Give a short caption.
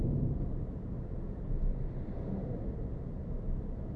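Renault Zoe electric car driving on the road: a steady low rumble of tyre and wind noise, with no combustion-engine sound.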